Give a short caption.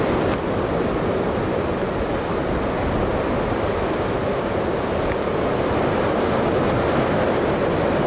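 Steady wash of ocean surf breaking in a sandy cove, with wind.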